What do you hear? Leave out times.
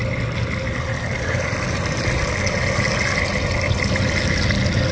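Water trickling steadily from a pet drinking fountain's spout into its metal bowl.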